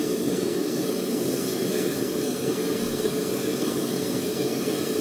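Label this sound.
power hammer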